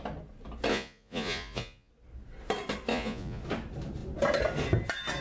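Stainless steel pot clanking and knocking on a glass-top electric stove: a series of irregular metal clinks and knocks, some with a brief ringing, thickest near the end.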